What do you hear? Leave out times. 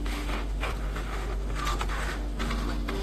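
Paper being handled on a wooden desk: soft rustling and crinkling with scattered light clicks and taps.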